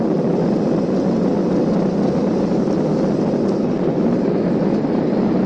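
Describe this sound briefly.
Airbus A320 jet engines at takeoff thrust during the takeoff roll, heard from inside the cabin: a loud, steady roar.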